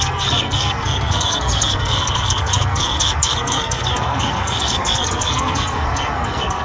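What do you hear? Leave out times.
American robin nestlings begging for food.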